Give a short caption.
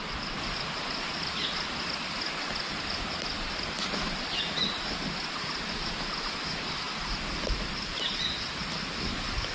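Outdoor forest ambience: a steady high insect drone over an even rushing hiss, with a few short bird chirps scattered through.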